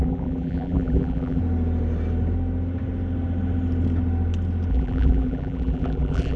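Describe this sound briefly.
Tracked excavator's diesel engine running steadily under digging load, heard from inside the cab, with the working noise of its hydraulics and irregular knocks and clunks as the bucket and boom dig out a ditch.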